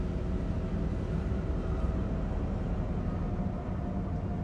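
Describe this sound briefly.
MÁV M62 diesel locomotive, with a two-stroke V12 diesel engine, running with a heavy low rumble and a faint whine that edges slightly up in pitch.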